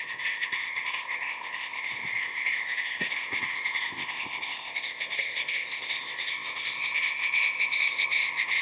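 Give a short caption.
16mm-scale live steam locomotive, a modified Locobox Sophie fitted with a Summerlands Chuffer, chuffing steadily as it hauls a train of small wagons, with the wheels clicking over the rail joints.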